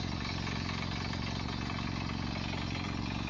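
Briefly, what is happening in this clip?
FYX180 crawler water well drilling rig running steadily while drilling: its diesel engine runs under load, mixed with the hiss of compressed air blowing rock dust out of the hole.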